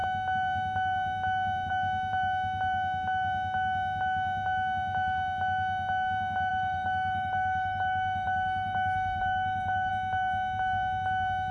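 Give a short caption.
Railway level-crossing warning bell ringing steadily.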